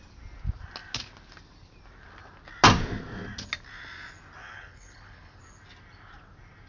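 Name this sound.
bird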